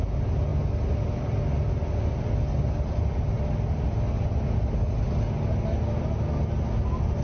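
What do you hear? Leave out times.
Steady engine drone and road noise inside the front cabin of an intercity coach cruising on a motorway.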